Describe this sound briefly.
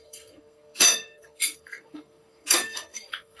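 Metal fork and spoon clinking and scraping against a ceramic plate of noodles while eating.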